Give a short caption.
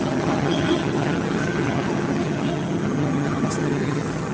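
Steady street traffic noise from motorbikes and vehicles going by, with the voices of people around mixed in.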